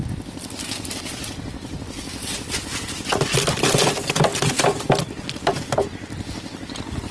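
Live prawns flicking and tapping against a metal basin: a quick run of clicks and taps in the middle, over a low steady rumble.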